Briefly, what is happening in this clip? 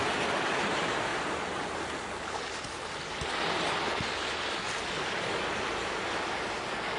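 Ocean surf.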